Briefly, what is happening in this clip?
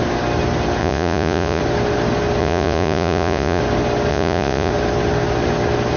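Steady machine hum with several constant tones over a faint hiss, unchanging throughout.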